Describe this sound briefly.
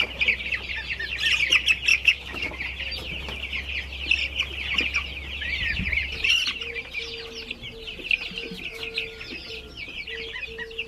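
A large brood of baby chicks peeping all at once, many short high-pitched chirps overlapping without a break.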